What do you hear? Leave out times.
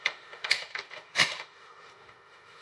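ATA Etro 20-gauge pump shotgun being reassembled by hand: a series of irregular metal clicks and clacks as the barrel and action parts are worked into the receiver.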